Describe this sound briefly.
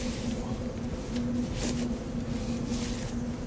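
Steady low ambient drone: a constant hum over a low rumble, with faint rustles and small ticks as a man shifts and sits up.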